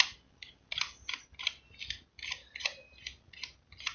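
Plastic tiles on a Rubik's Race game board being slid quickly by a finger, a rapid string of short plastic clicks at about three a second.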